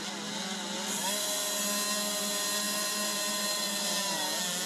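A pack of 65cc two-stroke youth motocross bikes revving hard together at the start line. The pitch climbs about a second in, holds high, then wavers near the end as the bikes pull away.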